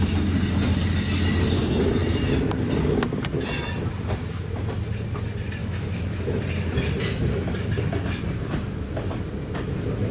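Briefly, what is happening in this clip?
GE ES44AH diesel-electric freight locomotives passing close by, their engines a steady low drone.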